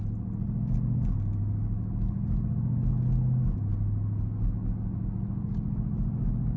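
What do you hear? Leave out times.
Dodge Durango SRT 392's 6.4-litre HEMI V8 heard from inside the cabin while driving.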